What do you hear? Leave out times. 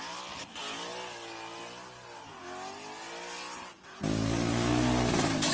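A car engine held at high revs during a burnout, its pitch rising and falling as the throttle is worked.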